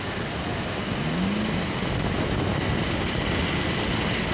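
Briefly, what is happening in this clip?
A Land Rover Defender's engine running at low revs as the 4x4 crawls closer over rocky ground, growing gradually louder.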